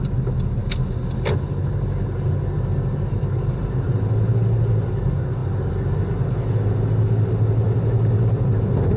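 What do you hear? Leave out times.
Car cabin noise while driving.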